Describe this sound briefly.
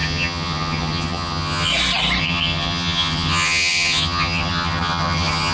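Domestic goslings peeping repeatedly while they feed, with several short noisy bursts from the flock pecking at feed on the paving.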